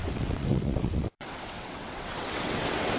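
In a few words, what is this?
sea waves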